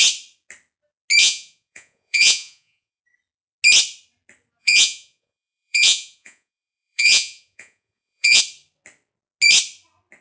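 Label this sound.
lovebird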